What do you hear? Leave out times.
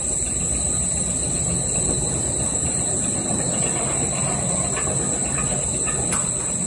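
Electric motor and gearbox of a horizontal spiral accumulator running its large ring-gear drive, the pinion meshing with the ring gear in a steady mechanical rumble, with a thin steady high whine above it.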